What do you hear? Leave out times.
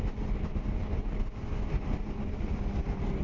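Suzuki sportbike engine running steadily at highway speed, mixed with heavy wind rush on the helmet camera.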